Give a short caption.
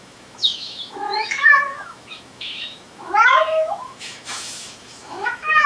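A cat meowing again and again.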